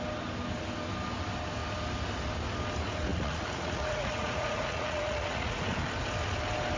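Fire truck's diesel engine idling: a steady low rumble with a steady hum above it.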